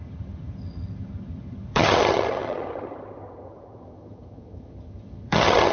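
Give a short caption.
.223 full metal jacket rounds fired from a Ruger AR-556 rifle.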